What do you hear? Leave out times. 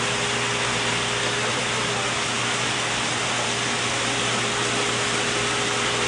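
Steady rushing background noise with a constant low hum.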